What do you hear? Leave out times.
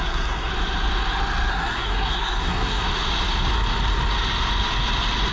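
Racing kart engine running hard under race load, its pitch rising and falling with speed through the corners. Heavy wind buffeting on the helmet-mounted camera adds a low rumble.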